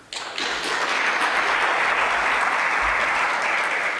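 Audience applauding, swelling within the first second, holding steady, then fading out near the end.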